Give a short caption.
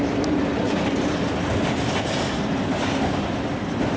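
Freight train of tank wagons rolling past close by: a steady rumble with the wheels clacking over the rail joints.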